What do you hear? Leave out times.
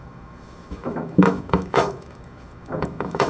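Kitchenware clinking and knocking: a handful of light, sharp clinks, some briefly ringing.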